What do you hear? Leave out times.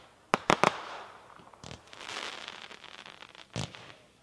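A 50-shot fireworks cake firing in sequence.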